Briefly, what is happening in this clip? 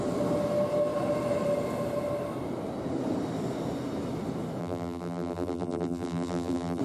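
LNER Hitachi Azuma intercity train pulling out of the platform: a steady rumble of wheels on rail with a high electric whine of several held tones.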